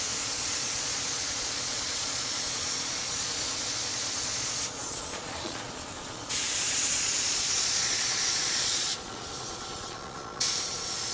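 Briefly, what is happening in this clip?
Compressed-air spray gun hissing steadily as it sprays thinned white lacquer in a whitewash shading coat, the air choked well down.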